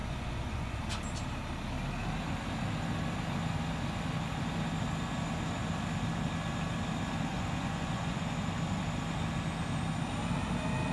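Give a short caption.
Diesel engine of a truck-mounted crane running under load as the crane lifts a steel pole, its sound slowly growing louder.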